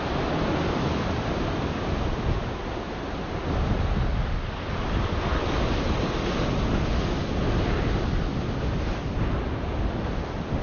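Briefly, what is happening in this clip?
Rough surf breaking and surging among boulders, a loud, steady wash of waves, with wind buffeting the microphone.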